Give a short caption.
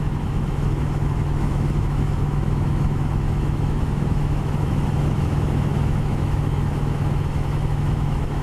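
A 1951 Vincent Rapide's V-twin engine running steadily at cruising speed, heard from a camera mounted on the bike, with wind and road noise.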